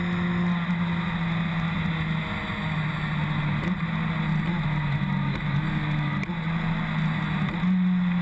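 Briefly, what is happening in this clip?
BMW K1200R Sport's inline four-cylinder engine running steadily at road speed, with wind noise.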